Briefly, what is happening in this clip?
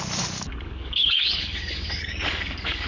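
Infant long-tailed macaque crying.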